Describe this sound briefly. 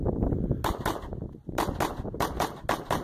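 Pistol shots at a practical shooting stage.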